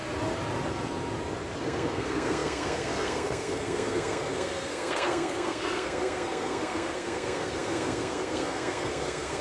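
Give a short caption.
Tracked excavator's diesel engine and hydraulics running steadily while it digs earth.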